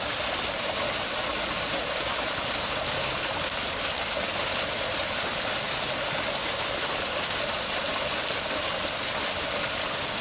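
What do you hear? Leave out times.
Water jetting from a hose pipe onto the buckets of a small homemade water wheel as it spins, a steady rushing splash.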